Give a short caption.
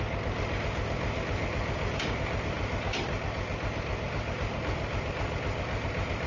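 Band sawmill running steadily, its drive engine droning with a low, even throb.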